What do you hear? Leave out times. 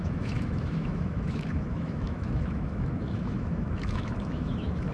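Small waves of a calm sea lapping at the shoreline: a steady low wash with many little splashes.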